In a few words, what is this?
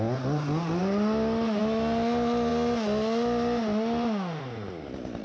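chainsaw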